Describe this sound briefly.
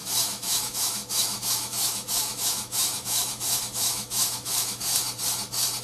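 Small motor-driven rotary switch chattering as its brushes make and break the 12-volt circuit through two microwave oven transformers in series.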